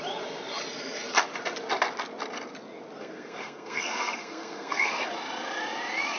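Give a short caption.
Radio-controlled Traxxas Slash truck driving: its electric motor whine rises and falls with the throttle over a steady rough running noise.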